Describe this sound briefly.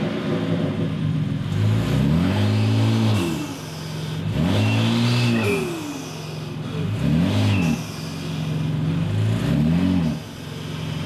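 BMW X3 M's twin-turbo inline-six revved again and again while standing still.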